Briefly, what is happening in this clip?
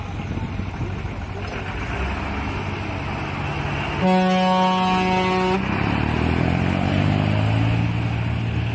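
Tractor engines running steadily as they drive in procession.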